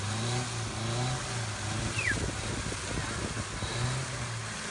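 Ford Maverick SUV's engine running hard under load as it sits stuck in mud and water, its wheels spinning and spattering mud. The engine note drops away about four and a half seconds in.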